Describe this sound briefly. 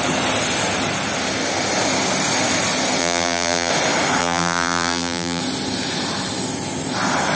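Pressure washer running, its water jet spraying across a soaked, foamy rug: a rushing spray over a steady machine drone.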